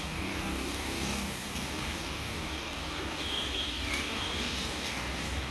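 Steady motor-vehicle and road noise with a deep, constant rumble.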